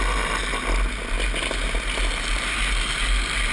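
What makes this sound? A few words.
drift trike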